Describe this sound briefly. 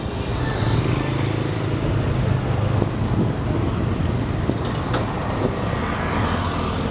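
Motorbike engine running steadily while cruising, heard from on the bike, with road and traffic noise around it.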